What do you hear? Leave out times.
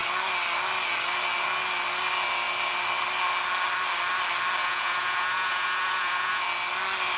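Small electric RC buggy at full throttle while held down on concrete, its motor and drivetrain whining steadily at high pitch as the wheels spin in a burnout.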